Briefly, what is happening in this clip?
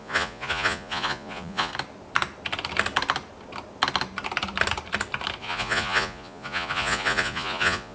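Typing on an ikbc C87 mechanical keyboard with unlubed brown tactile switches and PBT keycaps: dense runs of key clacks in bursts, broken by brief pauses.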